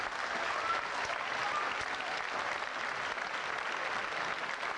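Boxing crowd clapping and applauding steadily at the end of a round.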